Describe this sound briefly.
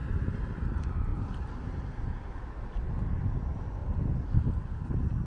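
Wind buffeting the microphone in gusty, uneven rumbles.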